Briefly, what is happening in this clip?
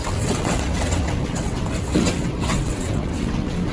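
Siberian husky eating from a steel bowl: irregular clicks, crunches and knocks of chewing and of its muzzle against the bowl.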